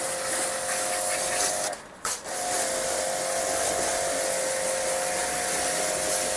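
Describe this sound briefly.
StarQ ST-25 2100-watt electric pressure washer running, a steady motor whine under the hiss of its water jet as a motorbike is rinsed.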